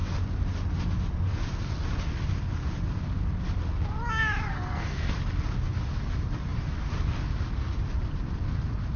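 Calico cat meowing twice: a longer, wavering meow about four seconds in and a shorter, falling one near the end, a hungry cat asking for food. A steady low rumble runs underneath.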